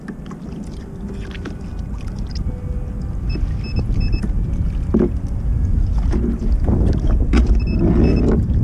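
Wind buffeting the microphone and water lapping against a kayak hull, growing steadily louder, with a few faint, short high beeps.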